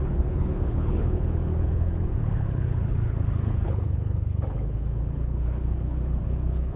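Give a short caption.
Motorbike riding along a road: a steady low rumble of the engine and wind on the camera's microphone.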